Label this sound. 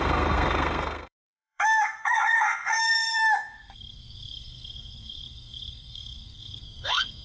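tractor engine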